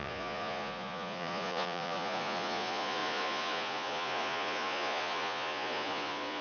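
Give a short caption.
Mercedes-Benz Unimog truck crawling through snow.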